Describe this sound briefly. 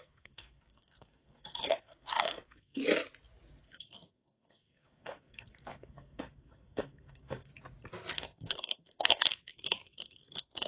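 GEMEZ Enaak, a crunchy dried noodle snack, being bitten and chewed close to the microphone.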